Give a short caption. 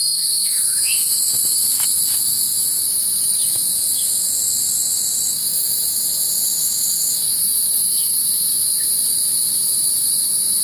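Insect chorus: a steady high-pitched buzzing trill in two layers.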